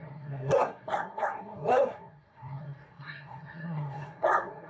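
Norwegian Elkhound barking: three loud, sharp barks, about a second in, about two seconds in and near the end, with two smaller barks between the first two.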